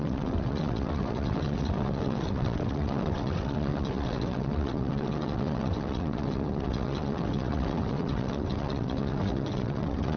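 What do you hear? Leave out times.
A vehicle driving at a steady speed on a paved road: a continuous, even mix of engine hum and road noise.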